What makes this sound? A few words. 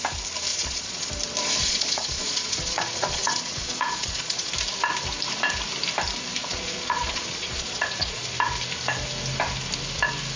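frying onions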